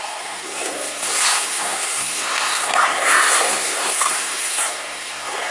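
Paracord and a nylon puffy jacket rustling as the cord is knotted around a tree trunk and coiled by hand, in short scattered rustles, with faint voices in the background.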